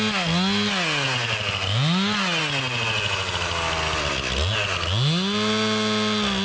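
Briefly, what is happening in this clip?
Chainsaw revved to full throttle and let back down over and over while cutting up wood.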